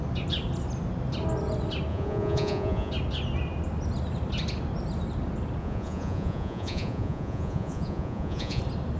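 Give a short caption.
Wild songbirds chirping outdoors.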